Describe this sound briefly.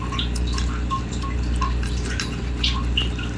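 Guinea pigs nibbling and chewing fresh wheat sprouts: faint, irregular crisp clicks and crunches.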